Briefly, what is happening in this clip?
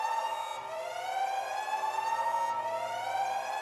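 Emergency siren wailing steadily.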